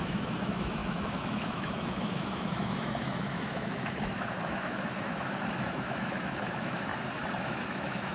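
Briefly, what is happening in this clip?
Small woodland brook flowing over rocks: a steady rush of running water, with a few soft low bumps.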